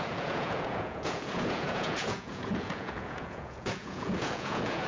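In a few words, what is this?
firework cake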